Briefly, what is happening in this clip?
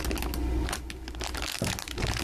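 Scissors snipping through a crinkly foil blind bag, with the bag crackling as it is cut and handled.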